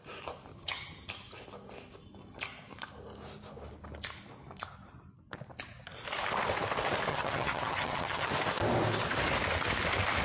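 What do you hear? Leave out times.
Close-miked eating sounds: crispy fried chicken crunching and chewing in irregular sharp bites.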